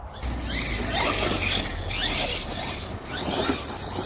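Traxxas Kraton RC monster truck driving hard: its electric motor whines up and down in pitch over a hiss of its tyres throwing gravel. The sound comes in about half a second in and swells twice.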